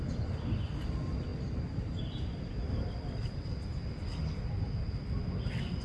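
Outdoor ambience: a steady low rumble, most likely wind on the microphone, under a thin steady high-pitched whine, with a few short faint bird chirps.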